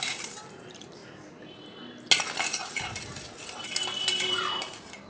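Steel spoon stirring liquid in a stainless steel bowl, clinking and scraping against the sides as the sweetener is dissolved, with sharper knocks at the very start and about one and a half seconds in.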